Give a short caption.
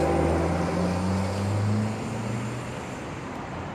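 Road traffic: a car accelerating past.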